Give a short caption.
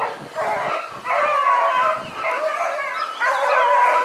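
A pack of hounds baying and barking together, many voices overlapping.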